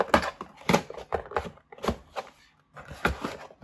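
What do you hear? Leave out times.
Cardboard inserts of a laptop box being handled: irregular sliding, scraping and sharp taps of the cardboard.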